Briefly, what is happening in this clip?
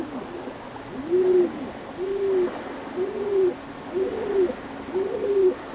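A bird's faint, low cooing call.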